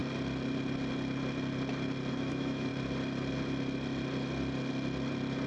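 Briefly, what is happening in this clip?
A small engine running steadily at one speed: a constant low drone that never changes in pitch.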